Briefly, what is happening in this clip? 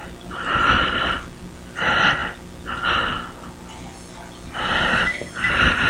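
A person breathing faintly close to a microphone.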